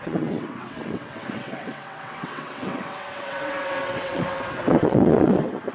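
Electric RC Flite Test Cub flying overhead, its motor and propeller giving a steady whine that slides slightly lower about three and a half seconds in. A loud rushing noise comes in about four and a half seconds in.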